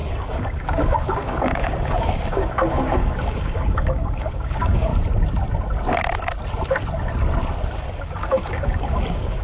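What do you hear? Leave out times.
Wind buffeting the microphone over water lapping and sloshing against the hull of a small boat at sea.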